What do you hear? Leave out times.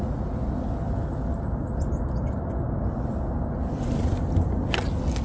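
Steady low outdoor rumble, with a few faint short ticks.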